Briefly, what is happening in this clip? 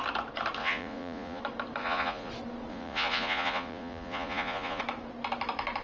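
Mechanical keyboard typing on a Tofu WKL with lubed Gateron Yellow linear switches, SA-profile keycaps and GMK screw-in stabilizers.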